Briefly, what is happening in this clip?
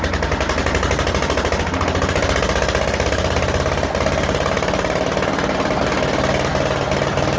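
Engine-driven drum concrete mixer running under load with a rapid, even knocking beat.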